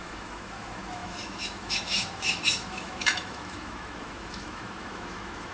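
Table knife sawing through a grilled steak and scraping on the plate: a quick run of five or six short scraping strokes between about one and a half and three and a half seconds in.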